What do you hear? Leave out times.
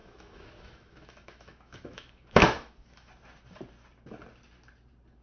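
Cardboard box being opened: a box cutter scratches through the packing tape.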